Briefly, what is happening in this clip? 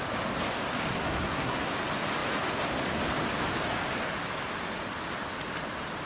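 Ocean surf.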